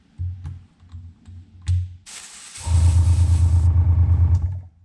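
Airbrush hissing as air is let through it, with the small air compressor humming steadily for about two seconds partway through. A few light clicks and knocks come before the hiss.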